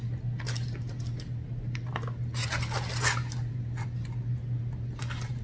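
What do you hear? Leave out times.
Close-up eating sounds: chewing and crunching of fried food with rustling of the paper basket liner and foil, louder in two bursts.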